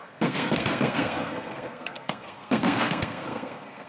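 Display firework shells going off: two volleys of sharp bangs, about half a second in and again near three seconds, each followed by a few quicker cracks and a rolling echo.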